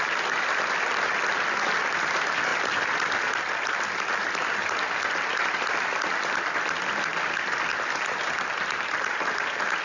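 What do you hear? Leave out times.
Theatre audience applauding, with the cast on stage joining in.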